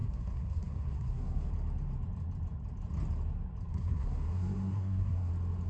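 A vehicle engine running with a loud, deep, steady rumble.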